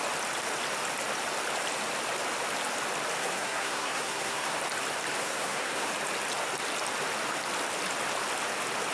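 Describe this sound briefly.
Small rocky stream running over riffles and stones: a steady rush of water.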